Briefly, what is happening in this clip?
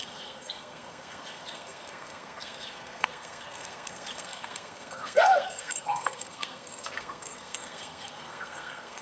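Bird-dog puppies barking and yipping in play.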